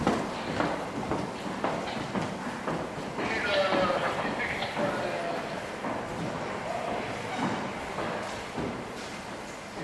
docks de jolliette marseille
enregistré sur nagra ares bb lors du tournage vieilles canaille